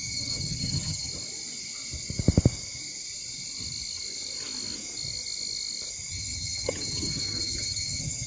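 A night insect chorus of crickets trilling steadily at several high pitches. About two and a half seconds in comes a brief cluster of soft low thumps.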